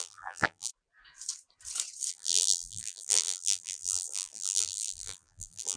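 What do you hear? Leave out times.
Footsteps on dry grass and loose dirt, in uneven scuffs with a few dull thuds underfoot.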